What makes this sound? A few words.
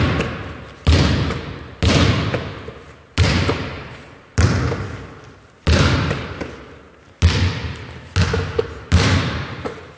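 basketball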